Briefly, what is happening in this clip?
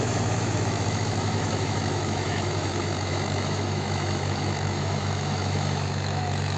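Diesel engines of two Mahindra tractors running hard and steady under load as they pull against each other on a chain in a tug-of-war.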